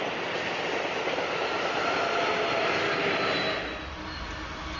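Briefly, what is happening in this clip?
Passenger train horns and passing railcars.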